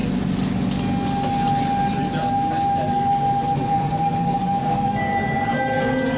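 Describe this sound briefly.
Metro train running, heard from inside the carriage at the doors.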